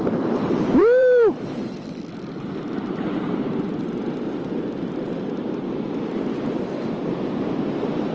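Steady whirring rush of surf and of line running off a surfcasting spinning reel's drag as a hooked tope shark runs. A short, loud shout rises and falls in pitch about a second in.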